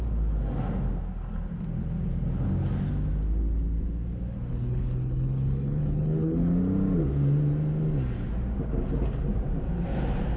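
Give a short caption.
BMW F80 M3 Competition's twin-turbo inline-six, Bootmod3 Stage 1 tune, running under way with a steady exhaust note.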